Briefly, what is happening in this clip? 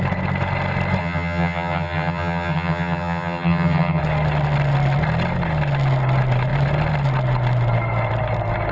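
Quad (ATV) engine running as it is ridden along a bumpy trail.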